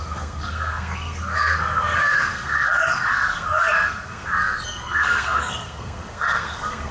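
A crow cawing over and over, about two calls a second, starting about one and a half seconds in.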